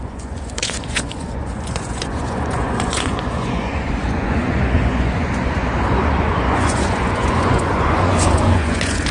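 A few crackles and snaps as dry grass and a bamboo shoot are handled near the start, then a rushing noise with a low rumble that builds over several seconds and eases near the end.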